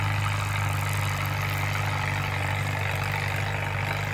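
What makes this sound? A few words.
tractor engine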